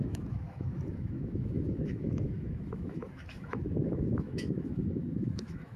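Wind buffeting the microphone outdoors: an uneven low rumble, with a few faint clicks.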